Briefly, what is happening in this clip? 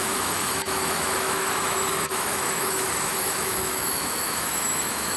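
Small multirotor drone's electric motors and propellers buzzing steadily in a low hover, with a high motor whine over a lower propeller hum that wavers in pitch.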